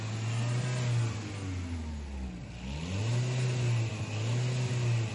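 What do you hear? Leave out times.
Volkswagen Polo Mk5's CGG 1.4-litre four-cylinder petrol engine running and revved in a series of short blips that rise and fall.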